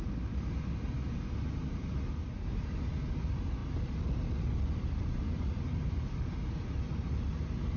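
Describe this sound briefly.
Wind buffeting the microphone: a loud, steady low rumble that flutters rapidly in level.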